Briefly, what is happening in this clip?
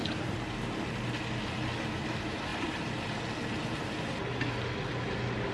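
Tap water running steadily into a stainless steel sink over a mesh strainer as food is rinsed.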